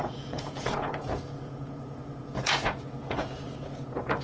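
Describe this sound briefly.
Sheets of paper being shuffled and slid over one another on a desk: irregular rustles and handling noises.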